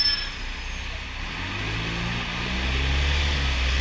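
City street traffic, with a large vehicle's engine, likely a double-decker bus, running low close by and growing louder from about halfway. A thin high whine stops shortly after the start.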